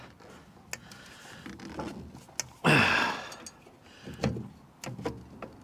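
Handling noises from a steel fuel tank being worked into place on a lawn mower's frame: scattered light knocks and clicks, with a louder scrape about three seconds in.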